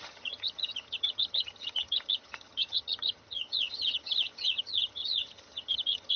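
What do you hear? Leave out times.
Baby chicks peeping: a rapid, irregular string of short, high cheeps that slide downward.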